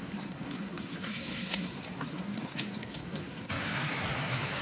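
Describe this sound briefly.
Spring water dripping and trickling over wet, mossy rocks: scattered small drips, faint.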